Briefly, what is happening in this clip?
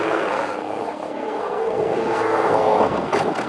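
Northern fur seal breeding colony.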